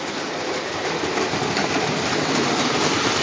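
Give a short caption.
Lionel 2037 2-6-4 model steam locomotive and its passenger cars running on three-rail track: a steady rolling rumble of motor and wheels on the rails.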